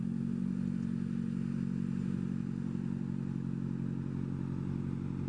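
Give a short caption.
A lowered pickup truck's engine idling steadily.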